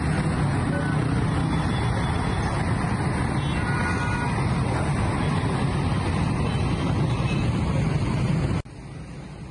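Busy city road traffic: a dense, steady mix of car and motorbike engines and tyre noise, heaviest in the low end. It cuts off abruptly near the end, leaving a much quieter background.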